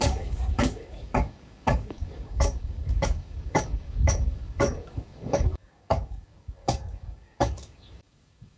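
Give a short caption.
Small hatchet chopping at an upright wooden pole, trimming it.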